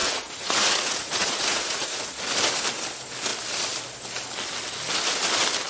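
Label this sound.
footsteps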